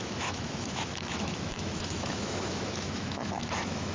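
English bulldog puppy chewing on something at the ground, right at the microphone: scattered small clicks and scrapes, with a quick cluster of them near the end.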